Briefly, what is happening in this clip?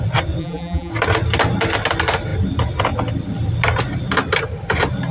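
Irregular small clicks and taps of a screwdriver on the screws and plastic bottom case of an Acer Z1402 laptop as the screws are undone, over a low steady hum.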